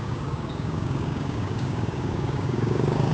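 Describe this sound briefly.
Street traffic noise.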